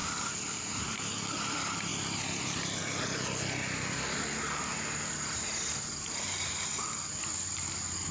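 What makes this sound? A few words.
bicycle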